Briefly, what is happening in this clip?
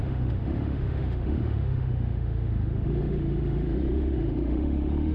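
2017 KTM 500 EXC-F single-cylinder four-stroke dirt bike engine running under way, its engine speed rising and falling over and over with the throttle.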